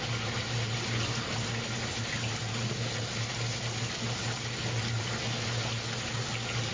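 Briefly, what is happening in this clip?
Water spraying from a garden hose nozzle onto a tiled floor to wash off dried pigeon droppings, a steady hiss over a steady low hum.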